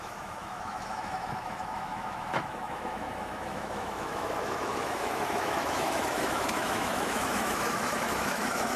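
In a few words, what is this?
outboard motor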